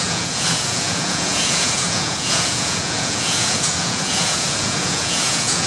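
Diagonal compound steam engine of the paddle steamer Gallia running below full speed: a steady mechanical clatter and hiss from the turning crankshaft and valve gear, with faint beats recurring about once a second.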